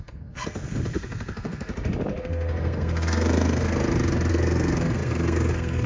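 Quad bike (ATV) engine running, coming in suddenly about half a second in and settling into a steady low note about two seconds later.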